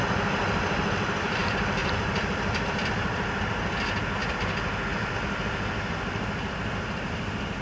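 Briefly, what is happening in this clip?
SM42 diesel shunting locomotive running, a low pulsing engine rumble that slowly grows fainter as the locomotive moves away along the track.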